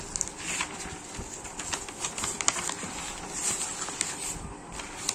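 Pages of a paper textbook being turned and handled: soft rustling with scattered light clicks and taps.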